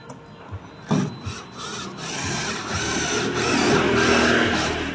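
Bonkyo cordless battery drill starting in a few short bursts about a second in, then running steadily for about two and a half seconds as its bit cuts into a thin steel sheet. It winds down near the end.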